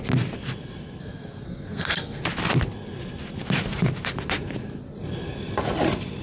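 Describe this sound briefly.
Cardboard shipping box being handled and opened: scattered short knocks and taps.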